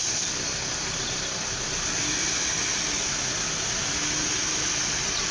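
Off-road 4x4's engine running steadily as the vehicle drives slowly through a muddy, water-filled forest track.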